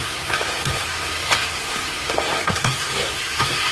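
Food sizzling in a skillet on a propane camp stove, a steady hiss broken by sharp clicks and scrapes as a utensil stirs against the pan.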